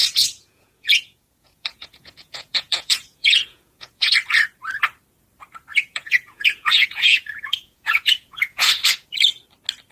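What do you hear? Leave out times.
Budgerigar chattering.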